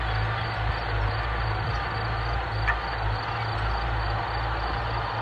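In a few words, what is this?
tractor engine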